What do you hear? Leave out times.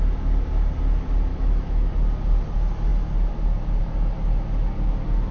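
Diesel engine of a Kobelco SK485 excavator running steadily, heard from inside its cab as a low, even drone.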